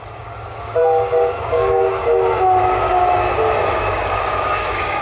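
Electric freight locomotive's horn sounded in a series of short blasts at changing pitches, over the steady rumble and wheel noise of a double-headed container train coming up and passing.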